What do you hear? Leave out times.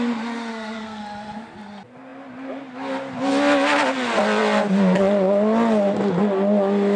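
Rally car engines at full throttle on a stage: the first car revs up through the gears with quick shifts as it comes past.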